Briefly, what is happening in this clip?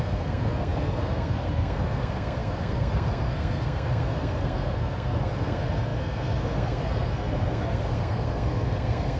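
Two VR Class Dv12 diesel locomotives hauling a freight train past.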